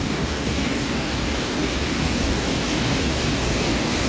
Sound effects > Natural elements and explosions
THUN-Samsung Galaxy Smartphone, CU Thunderclap, Boomer, Rumble, Heavy Staticish Rain Nicholas Judy TDC
A single thunderclap, boomer and rumble with distant heavy rain static.
boomer, clap, distant, heavy, Phone-recording, rain, rumble, single, static, thunder, thunderclap